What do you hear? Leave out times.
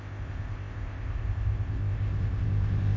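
Wartburg 353's swapped-in, longitudinally mounted 1.3-litre engine, heard from inside the cabin, revving up through the gears.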